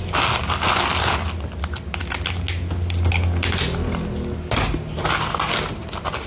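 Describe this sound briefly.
Hands handling hand tools and a tool belt on a workbench: scattered clicks and knocks of metal tools and bits set down and picked up, with the rustle of nylon pouches and a plastic bag.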